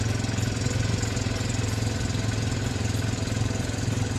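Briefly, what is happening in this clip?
Snowmobile engines running steadily at low throttle, a low even hum.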